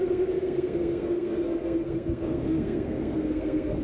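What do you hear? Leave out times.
Ride noise inside an 81-717/714 metro car: a steady heavy rumble of the running train.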